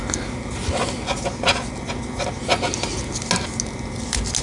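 Handling noise as an elastic band is stretched and wrapped around a plastic AA battery holder: soft rubbing and small scattered clicks, with a few sharper clicks near the end.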